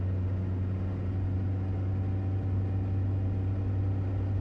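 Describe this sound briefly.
Car driving at steady highway speed, heard from inside the cabin: a steady low drone of engine and tyre noise.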